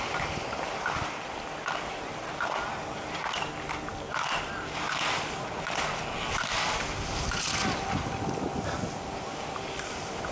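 Slalom skis carving on hard-packed snow, a short edge scrape with each turn about once a second, growing louder as the skier nears and stopping near the end.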